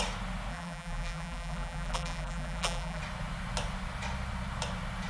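Chalk tapping and clicking against a blackboard in about six sharp, irregularly spaced taps, over a steady low hum.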